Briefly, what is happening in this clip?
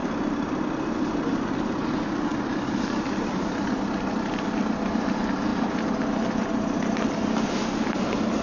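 Steady low rumble of motor-vehicle noise.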